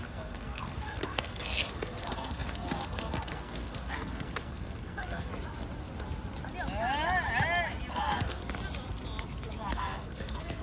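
Children shouting and calling out during a youth football game, with high, wavering shouts about seven and nine seconds in. Under them are the patter of running footsteps and scattered small knocks from play on the court.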